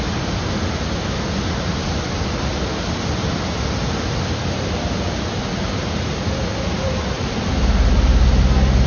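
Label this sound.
background noise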